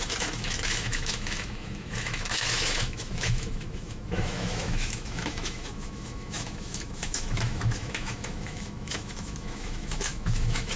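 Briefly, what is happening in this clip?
Prizm baseball cards being handled and flipped through by hand: a run of quick, irregular light clicks and rustles.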